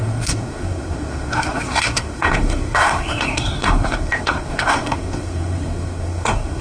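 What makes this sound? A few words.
hammer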